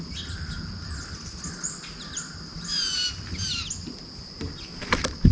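Wild birds calling, with a few short down-slurred notes about two and a half seconds in over a thin steady high tone. A few loud knocks come near the end.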